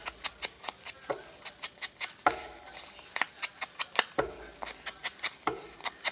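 Foam ink dauber tapped onto an ink pad and dabbed around the edges of paper tags: quick light taps several times a second, with a handful of duller thumps.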